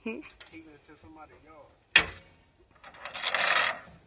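A truck-mounted dog box door slammed shut once, a single sharp metallic bang with a short ring about two seconds in. About a second of rustling noise follows near the end.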